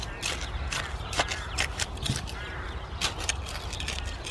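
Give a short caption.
Metal hand trowel digging, scraping and clicking in heavy, stony soil as broad bean plants are set in, a run of short sharp scrapes and clicks. Birds call now and then in the background.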